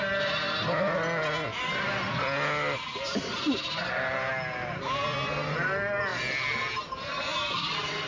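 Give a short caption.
A flock of sheep and lambs bleating, many overlapping calls one after another.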